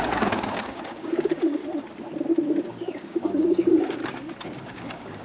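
Domestic pigeons cooing in a loft, a few low warbling coos one after another.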